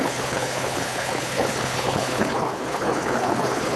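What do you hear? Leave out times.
A small fishing boat's engine running steadily under way: a constant low hum under the rush of wind and water.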